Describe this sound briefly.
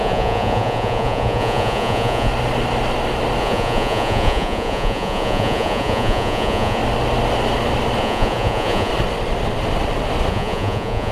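Motorcycle engine running at steady cruising speed, with wind rushing over the microphone; the engine note rises slightly a couple of times.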